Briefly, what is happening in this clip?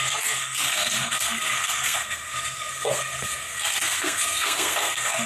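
A cat shifting about in a wire cage, her paws on the metal bars giving a few scattered knocks and rattles.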